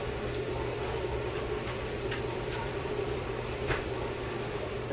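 A pot of peanuts in salted water heating on an electric stove, steaming but not yet boiling: a steady low hum and hiss with a few faint ticks.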